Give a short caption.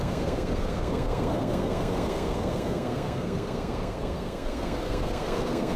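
Strong wind buffeting the microphone, heavy low rumble that swells and eases in gusts, over the steady wash of surf and waves breaking in rough, choppy water.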